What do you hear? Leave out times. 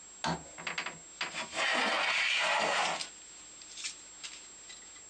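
Stanley No. 72 chamfer plane cutting along a board's edge. Several short, stuttering strokes and sharp knocks come first.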